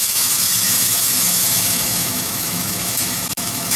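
Pancake batter sizzling as it is poured onto a hot skillet. The hiss is loudest at first and slowly dies down, with a brief dropout about three and a half seconds in.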